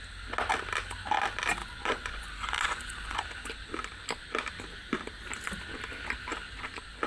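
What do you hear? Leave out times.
Hard white chalk-like block bitten and crunched close to the microphone: sharp, irregular snaps as pieces break off, with quieter gritty chewing between bites.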